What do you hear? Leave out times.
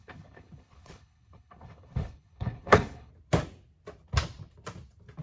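White plastic storage drawers sliding open and shut, a string of scraping rattles and sharp plastic knocks.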